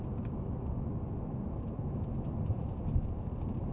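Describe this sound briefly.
Alfa Romeo 159 2.4 JTDm's five-cylinder diesel and tyres heard from inside the cabin while driving: a steady low rumble of engine and road noise.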